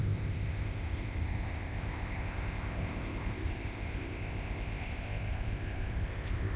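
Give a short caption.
Car engines running at low speed as cars drive slowly past, a steady low rumble.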